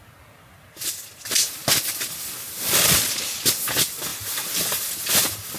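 Rustling and clattering of handling noise as a person moves about and sits down on a camp seat. A few heavier knocks come about one and a half and two and a half seconds in, followed by quicker fabric rustles and small clicks.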